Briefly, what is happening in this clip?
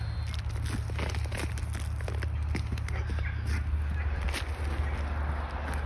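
A wooden stick picking and scraping at moist potting soil around a root ball of black walnut seedlings, with irregular small crackles and clicks as soil and fine roots break loose, over a steady low rumble.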